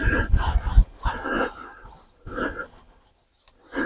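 Microfiber towel wiping a plastic car door panel: quiet, uneven rubbing strokes, several in the first two seconds and one more short one, then stopping.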